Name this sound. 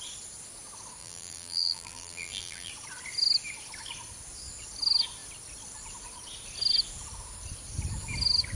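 birds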